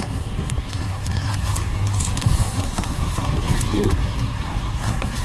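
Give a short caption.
Steady low hum on a fishing boat, with scattered light clicks and taps throughout.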